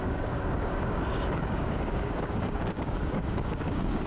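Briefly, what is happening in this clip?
Steady wind rushing over the microphone while riding a Super Soco TC Max electric motorcycle, with the faint whine of its electric motor.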